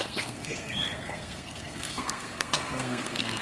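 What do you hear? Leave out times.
Thin fish curry boiling in a large steel kadai and stirred with a long metal ladle: a low steady hiss with a few light clicks and scrapes. Faint animal calls and distant voices sit behind it.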